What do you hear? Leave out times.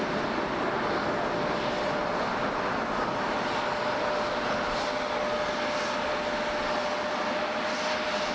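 Boeing 767-300ER's twin turbofan engines running at low power as the airliner taxis: a steady rushing noise with a steady whine held through it.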